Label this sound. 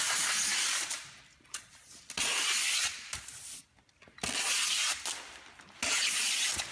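packing tape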